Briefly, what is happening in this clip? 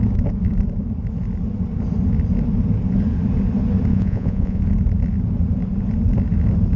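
Steady wind rush on the microphone of a camera mounted on a moving road bicycle, with low road and tyre rumble underneath.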